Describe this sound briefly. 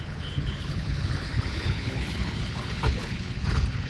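Street traffic: a steady low engine rumble.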